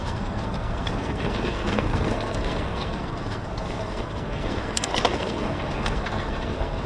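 INTENSE Sniper T mountain bike being ridden: a steady rumble of rolling tyres and air, with a few sharp clicks and rattles from the bike about five seconds in.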